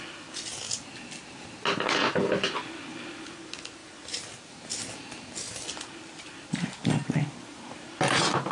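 Derwent Inktense pencil being sharpened in a hand-held sharpener: a few short scraping bursts, the loudest about one and a half seconds in and more near the end, with a sharp click just after the last.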